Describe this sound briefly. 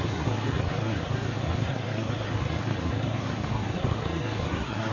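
Steady noise of ocean surf breaking on a sandy beach, with a strong low rumble underneath.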